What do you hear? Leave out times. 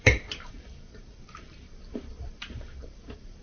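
Eating sounds: quiet chewing with scattered clicks of a fork against a glass plate.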